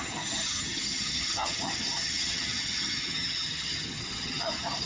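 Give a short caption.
Medical helicopter running on the ground, a steady high turbine whine over rotor and engine rumble. A dog barks in short pairs and triplets a few times.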